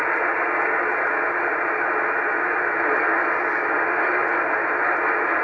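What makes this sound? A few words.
radio static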